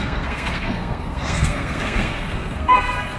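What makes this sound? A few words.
trolleybus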